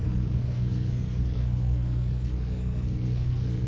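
Steady low electrical hum with a faint hiss above it: the background noise of the lecture recording, heard in a pause between sentences.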